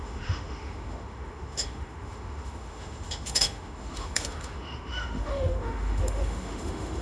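Handling noise: a few sharp clicks and light clinks as flowering dill stems are snapped and a large glass pickling jar is touched, over a steady low rumble. Faint distant voices are heard in the background in the second half.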